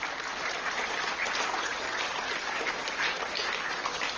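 Audience applauding: many people clapping in a steady, fairly faint round.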